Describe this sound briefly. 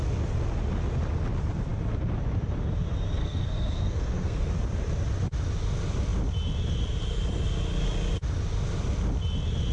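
Wind buffeting a helmet-mounted microphone while riding a single-cylinder KTM Duke motorcycle, with the engine running underneath in a steady, unbroken rush.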